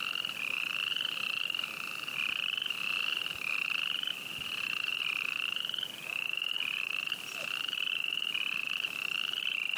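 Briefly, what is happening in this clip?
A faint chorus of frogs.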